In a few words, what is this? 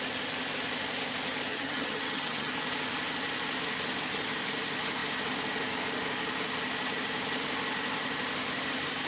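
braiding machine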